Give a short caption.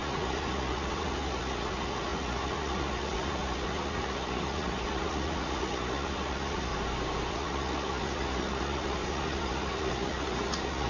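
Steady low hum of room air conditioning running, with no other events.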